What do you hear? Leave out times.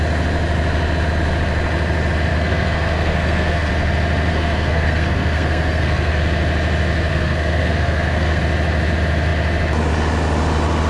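Large truck engine idling steadily, a constant low hum with fixed tones.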